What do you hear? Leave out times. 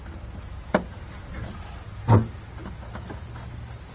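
A few light, separate clicks and knocks of the fuel pump and float assembly being worked down into the fuel tank opening.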